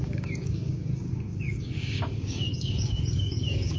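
A bird calling: a few scattered chirps, then a quick run of about six short, falling notes near the end, over a steady low rumble.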